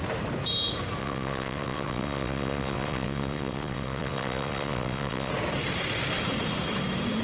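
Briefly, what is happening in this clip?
Steady road and engine noise of dense motorbike and car traffic heard while riding along a city street, with a little wind on the microphone.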